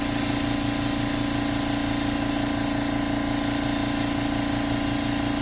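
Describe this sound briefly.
Small-cup, gravity-fed PointZero airbrush spraying watered-down acrylic paint: a steady hiss of air with a steady hum underneath.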